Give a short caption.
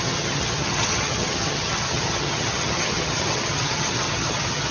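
Heavy rain falling, an even, steady hiss.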